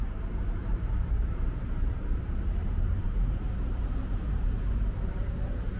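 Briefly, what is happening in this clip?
Steady city street traffic noise: a continuous low rumble of passing cars.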